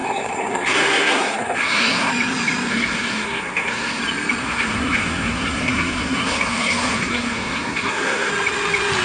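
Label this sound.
RC excavator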